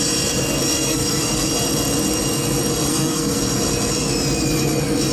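Table saw ripping a thick hardwood board lengthwise along the fence. The blade runs through the cut at a steady, even pitch with a constant whine.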